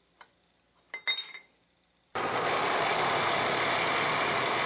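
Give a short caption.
A Bridgeport vertical mill's 3/4 in end mill cutting a flat on a rusty steel crank handle.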